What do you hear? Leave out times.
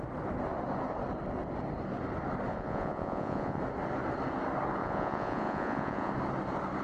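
Bombardier Dash 8 Q400's two Pratt & Whitney PW150A turboprops and six-bladed propellers running at taxi power: a steady propeller hum with several held tones.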